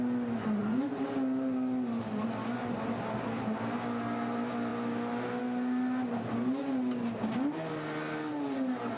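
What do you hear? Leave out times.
Honda Civic Type R's four-cylinder engine heard from inside the cabin, driven hard up a hill-climb course. It is held at a steady high pitch that dips briefly and climbs back several times as the driver changes gear or lifts for corners.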